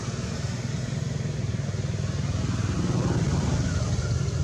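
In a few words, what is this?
motor vehicle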